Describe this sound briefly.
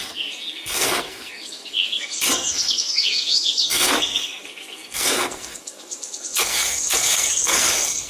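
Birds chirping in the background.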